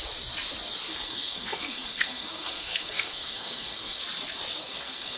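A dense chorus of late-summer cicadas, a steady high-pitched buzz, with a few light clinks of spoons against stainless steel bowls.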